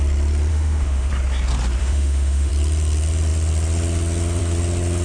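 Off-road vehicle engine pulling away under load over a heavy low rumble, its pitch climbing slowly through the second half.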